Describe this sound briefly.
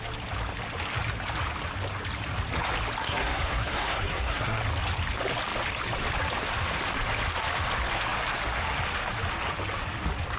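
Water trickling and lapping against a kayak's hull as it moves over calm water.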